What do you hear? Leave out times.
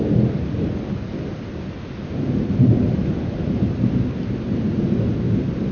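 Thunder rolling over steady rain.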